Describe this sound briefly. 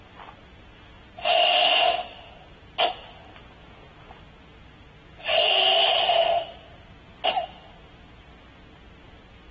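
Ibuki breathing in Tensho kata.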